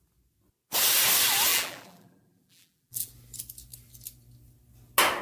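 A drill runs for about a second with a rushing hiss, then spins down. After a break, a locking C-clamp is set on the fuel-filler door flange with small clicks and two sharp metallic snaps.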